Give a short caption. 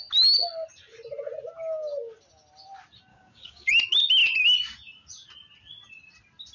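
Oriental magpie-robin calling.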